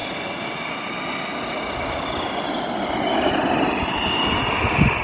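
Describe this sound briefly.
HSP Verdikt 1/10-scale 4WD RC rock racer's stock brushed electric motor and gears whining as it drives on asphalt, the whine drifting up and down in pitch with the throttle over a steady rushing noise.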